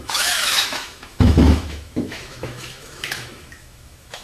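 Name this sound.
power tool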